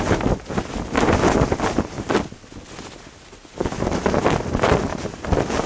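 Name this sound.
flag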